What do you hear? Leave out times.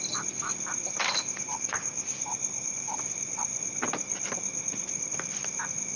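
Night insects chirring in a steady, high, pulsing drone.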